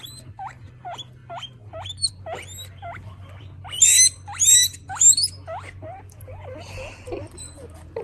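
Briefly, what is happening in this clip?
Guinea pig squealing.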